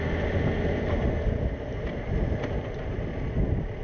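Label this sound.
motorcycle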